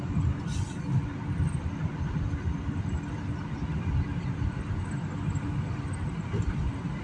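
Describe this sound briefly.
Road noise inside a moving car's cabin: a steady low rumble of tyres and engine, with a faint hum.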